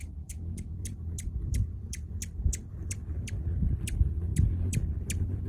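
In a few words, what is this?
hummingbird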